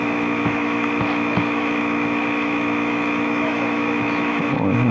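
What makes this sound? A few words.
electrical hum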